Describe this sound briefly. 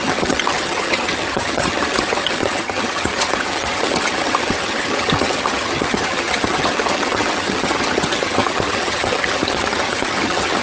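Steady rain hissing, with many single drops tapping sharply and unevenly on a nearby surface.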